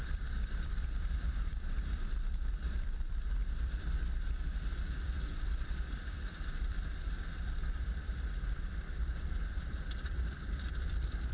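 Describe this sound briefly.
Automatic car wash heard from inside the car.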